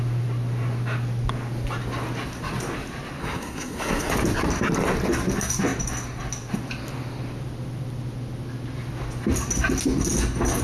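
Two husky puppies play-fighting: bursts of scuffling and puppy vocalizing, the first about three and a half seconds in and another near the end.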